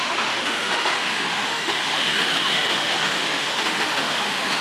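Steady outdoor street ambience: an even hiss of distant traffic and background noise, with a faint high whine briefly in the middle.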